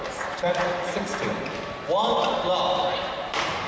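Badminton racket strikes on a shuttlecock during a doubles rally, the loudest a sharp crack about three and a half seconds in, with a short shout from the court a little over two seconds in.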